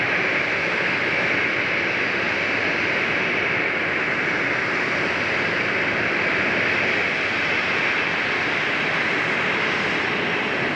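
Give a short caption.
Boeing 737-800's CFM56-7B turbofan engines running at taxi power: a steady jet whine over a broad rush as the airliner taxis.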